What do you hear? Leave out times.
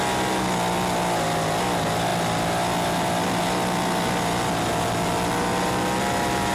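358 sprint car's V8 engine at racing speed, heard from an onboard camera in the cockpit.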